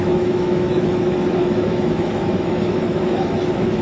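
Boeing 767-300ER jet engines heard from inside the cabin: a steady rushing noise with a constant hum running through it.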